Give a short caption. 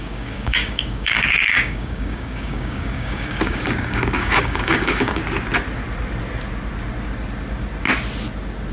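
Small plastic toy pieces clicking and rattling as they are handled and picked out of a plastic tray, in scattered short bursts.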